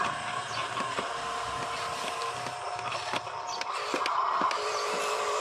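Small electric motor of a Huina RC dump truck whining as it drives the tipper bed up, growing louder about three and a half seconds in and again near the end, with scattered small clicks and ticks.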